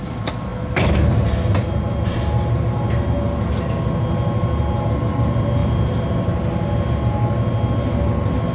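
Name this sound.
paddle blender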